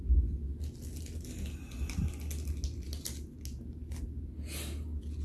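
Trading cards and their packaging handled off-camera: crinkling and rustling, with a few short sharp clicks, starting about half a second in, over a low steady hum.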